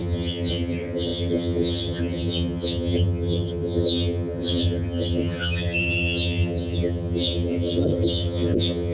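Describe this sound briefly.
Songbirds chirping and singing in many quick repeated notes, over a low steady hum.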